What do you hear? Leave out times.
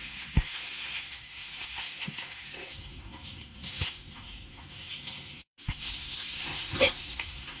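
Hot oil sizzling on a cast-iron tawa as a banana-leaf-wrapped parotta parcel is set down on it and fries.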